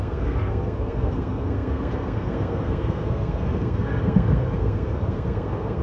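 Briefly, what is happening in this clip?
Express passenger train running steadily, heard from an open coach door: an even rumble of wheels on the track and rushing air.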